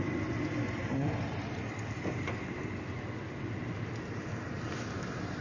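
Breaded pork cutlet shallow-frying in canola oil in a stainless steel skillet: a steady sizzle with fine crackles.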